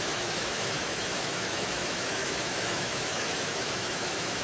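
A steady, even hiss of background noise with no distinct events in it.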